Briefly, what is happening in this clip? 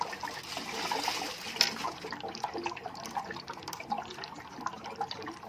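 Water trickling out of an electric water heater's tank through its opened drain, the tank being emptied before its leaking heating element is replaced.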